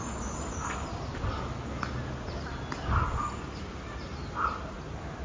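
Steady high-pitched insect drone, with a few faint, short animal calls. The two clearest calls come about three and four and a half seconds in.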